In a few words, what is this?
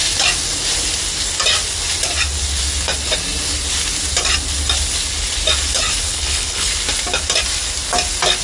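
frying food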